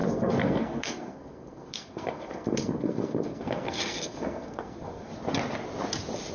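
Several sharp cracks from fireworks going off, spaced a second or more apart.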